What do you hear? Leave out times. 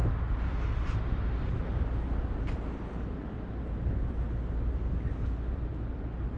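City street ambience: a steady low rumble of traffic and city hum, with a few faint clicks.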